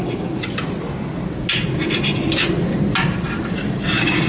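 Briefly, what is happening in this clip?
A magnet taped to a screwdriver scraping and tapping inside an empty tank while fishing out metal drilling chips: a few sharp clicks.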